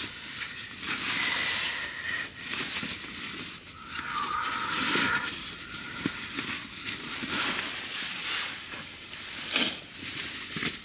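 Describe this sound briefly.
Nylon fabric of a Marmot CWM sleeping bag and its stuff sack rustling and crinkling as the bag is compressed and the drawstring cinched, with a few brief higher tones mixed in.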